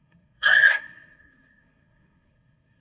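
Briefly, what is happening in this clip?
Red muntjac (barking deer) barking: three short, sharp barks that each drop steeply in pitch.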